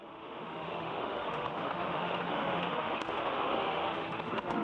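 Hailstorm: a dense, steady rush of falling hail with scattered sharp clicks of stones striking, fading in over the first second.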